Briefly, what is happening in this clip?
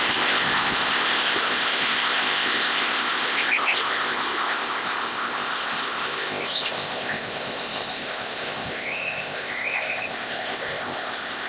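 Steady rushing of a forest stream and small waterfall, with a few faint short high chirps here and there.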